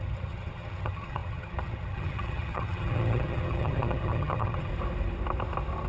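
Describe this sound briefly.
Airflow buffeting the microphone of a camera mounted on a hang glider in flight.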